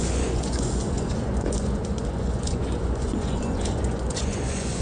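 Burning straw crackling in irregular sharp pops as it singes the hair off a goat carcass.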